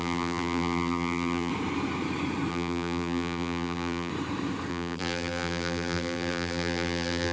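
Tracked rice combine harvesters running steadily while cutting rice: a constant engine and threshing hum. The sound changes abruptly about two-thirds of the way in, where it switches to another machine.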